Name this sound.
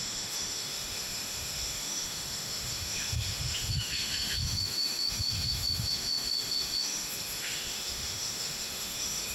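insects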